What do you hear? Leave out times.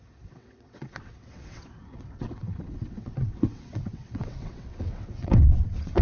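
People climbing into a Suzuki car, with rustling and small knocks of movement in the cabin.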